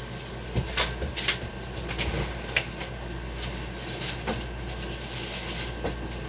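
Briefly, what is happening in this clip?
Scattered light clicks and knocks of kitchen items being handled off-camera while the mayonnaise and cheese are fetched, over a steady low hum.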